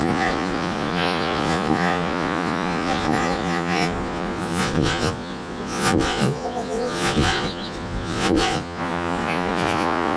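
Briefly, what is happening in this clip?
A series of sharp knocks or taps over a steady background hiss.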